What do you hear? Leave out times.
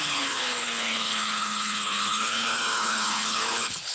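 Electric angle grinder grinding the steel of a forged knife blade. Its motor whine wavers and sags as the disc bites and recovers as it eases off.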